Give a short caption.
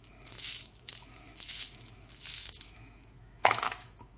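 Hands handling candy packets and plastic toy containers: irregular bursts of crinkling and rustling with scattered clicks and taps, separated by quieter pauses.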